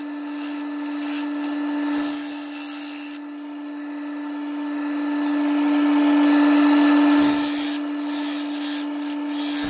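Wood lathe running with a steady hum, and a bowl gouge rubbing and scraping on the spinning maple blank as it cuts.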